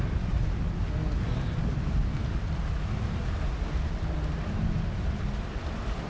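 Wildebeest herd splashing and churning through a river in a steady, loud rush of water, with a deep rumble underneath.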